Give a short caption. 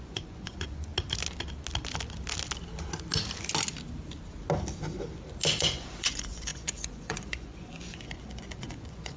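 Paper wrapper of a soap bar being crinkled and torn off.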